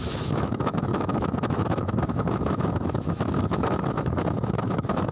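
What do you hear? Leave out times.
Wind buffeting the microphone over the road noise of a moving vehicle: a loud, steady rumble.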